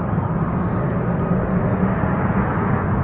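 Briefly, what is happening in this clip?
Jet engines of an Airbus A340-600 running on the runway: a steady, even jet noise with a faint thin whine.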